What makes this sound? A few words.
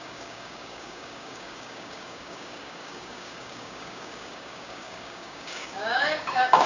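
cup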